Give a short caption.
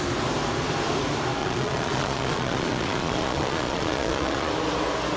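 Many dirt-track race car engines running together as the field circles the oval, loud and steady.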